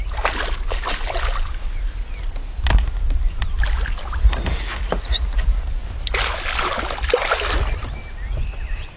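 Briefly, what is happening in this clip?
Water splashing in two bursts, a hooked fish thrashing at the surface beside the boat as it is played in on a bent rod.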